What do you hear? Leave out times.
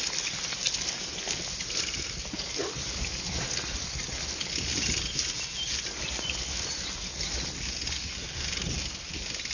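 Bicycle riding over a muddy, rutted dirt track: tyres rolling and splashing through mud and puddles.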